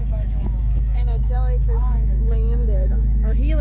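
Powerboat engines running steadily under way, a loud, even low drone beneath voices.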